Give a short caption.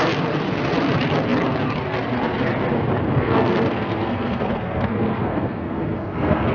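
Jet noise from an RAF Eurofighter Typhoon's twin engines, loud and steady.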